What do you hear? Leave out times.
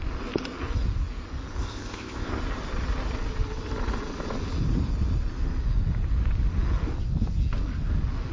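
Mountain bike running down a dirt flow trail, with tyre noise and short rattles and knocks over bumps. Heavy wind rumble on the microphone runs under it.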